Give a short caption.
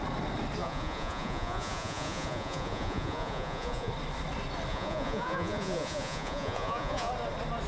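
A parked coach's engine running at idle, a steady low hum, under several people's overlapping chatter.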